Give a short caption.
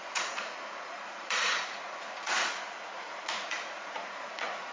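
Drip tray of a Breville Bambino Plus espresso machine being fitted together: about a dozen sharp clicks and knocks of plastic and stainless steel.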